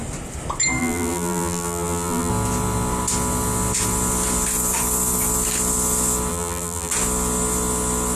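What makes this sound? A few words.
airbrush compressor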